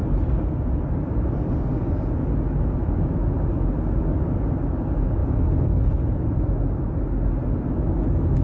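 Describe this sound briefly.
Steady low road and engine noise heard from inside a moving car's cabin.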